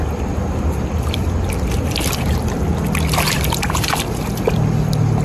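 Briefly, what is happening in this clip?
A fast, swollen creek running high after a typhoon, rushing steadily, with frequent short sharp clicks over the flow.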